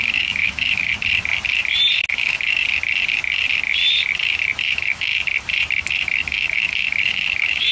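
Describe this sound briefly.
Chorus of common eastern froglets (Crinia signifera) and eastern sign-bearing froglets (Crinia parainsignifera): a dense, unbroken stream of rapid chirping pulses.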